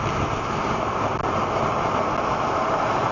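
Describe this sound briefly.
Steady road noise of a car at highway speed heard from inside the cabin.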